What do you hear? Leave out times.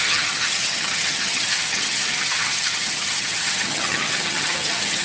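Heavy rain mixed with hail pouring onto a wet concrete yard: a steady hiss of rain with faint scattered ticks of hailstones striking the ground.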